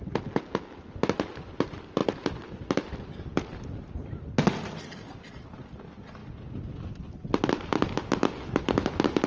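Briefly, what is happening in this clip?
Aerial fireworks display.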